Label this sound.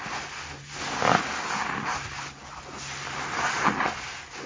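sponge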